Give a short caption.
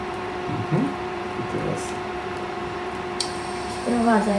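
Cooking utensil sounds: a few sharp clinks and knocks of a metal spatula and knife against a frying pan and cutting board.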